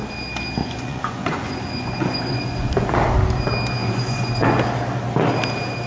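Footsteps climbing concrete steps and crossing a porch: a handful of irregular knocks and scuffs.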